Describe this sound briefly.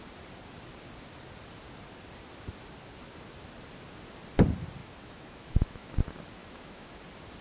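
An Excalibur aerial shell, loaded upside down in a mortar tube, bursting inside the tube.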